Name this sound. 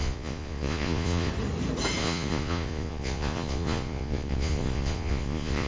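subway train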